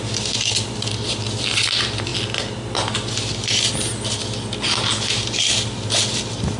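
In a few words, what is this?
page turning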